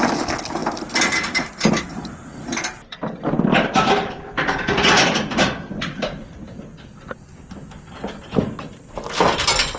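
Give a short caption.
Steel tie-down chains rattling and clanking as load binders are tightened to secure a compact tractor on a trailer: a string of separate metallic clanks and rattles.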